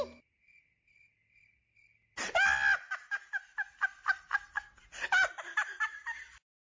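High-pitched laughter: a quick run of 'ha-ha' bursts, about four a second, that stops abruptly near the end, after a brief vocal sound at the start.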